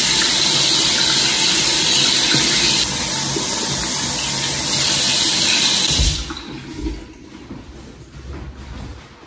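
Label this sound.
water tap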